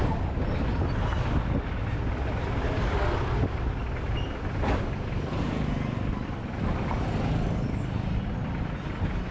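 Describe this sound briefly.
A car driving through city traffic.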